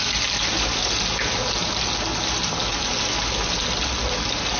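Flour-dredged lukanani fish deep-frying in hot oil in a cast-iron pot: a steady bubbling sizzle with small scattered crackles.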